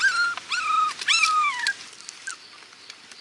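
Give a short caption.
A puppy whimpering and yelping in short, high-pitched cries.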